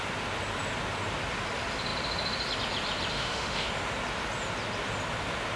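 The River Llugwy running over rocky shallows, a steady rush of water. A small bird sings a short, high trill about one and a half seconds in.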